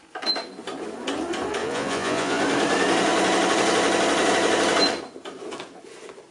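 Computerized sewing machine stitching. The motor winds up in pitch over about two seconds, runs steadily at speed, then stops a little over four and a half seconds in. A short high beep sounds as it starts and again just before it stops.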